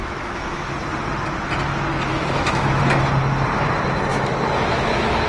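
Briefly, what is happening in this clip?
Boeing 767-300ER's twin turbofan engines at taxi power as the jet lines up for takeoff.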